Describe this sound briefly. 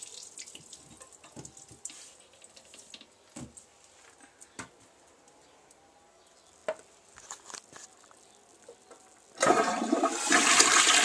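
Crane Plumbing toilet flushing.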